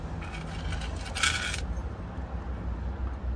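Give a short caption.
Handling of a leather pocket watch pouch and its metal chain: small metal clinks and leather rubbing, with three short scraping rustles.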